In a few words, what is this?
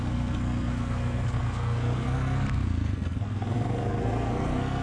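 ATV engine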